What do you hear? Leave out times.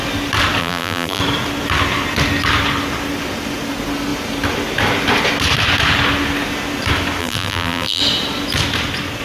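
Basketballs bouncing on a hardwood gym floor: several players dribbling and shooting at once, so the bounces come in an uneven, overlapping rhythm of sharp thuds.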